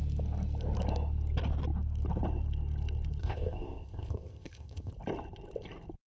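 Underwater sound from a camera in the sea: a muffled low hum with sloshing, bubbling and scattered clicks of water against the housing. It fades out and cuts to silence about five and a half seconds in.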